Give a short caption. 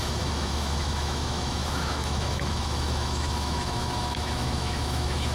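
Steady outdoor background noise: a low hum under a faint high hiss.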